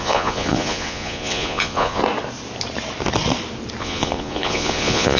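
Eating at a table: a spoon clicking and scraping lightly against a bowl and plates, with soft chewing, a few scattered clicks over steady room noise.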